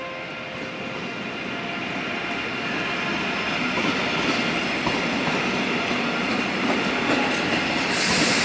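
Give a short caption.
Train running over the tracks, heard from on board.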